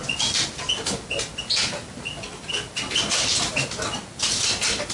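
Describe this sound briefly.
Small finch pecking and rummaging in a glass bowl of chopped red food: irregular taps and short scratchy rustles, with faint short high chirps in the background.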